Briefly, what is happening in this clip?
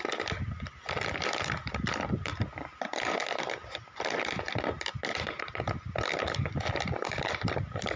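Wax crayons clicking and rattling against one another in a 24-count crayon box as fingers pick them up and shuffle them, a dense run of irregular clicks with some dull knocks from handling.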